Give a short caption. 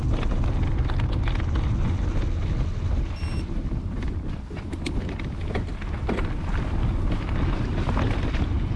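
Wind buffeting the microphone of a handlebar-mounted camera on a moving mountain bike: a loud, steady low rumble, with scattered knocks and rattles from the bike over rough ground.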